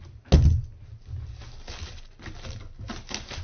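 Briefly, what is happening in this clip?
Cardboard boxes handled on a tabletop.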